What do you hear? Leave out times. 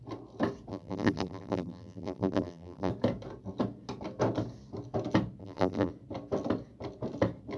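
Manual lever-operated hydrostatic test pump being pumped by hand: repeated mechanical clicks and knocks from the lever and piston as it forces water into a plumbing line to pressurise it for a leak test.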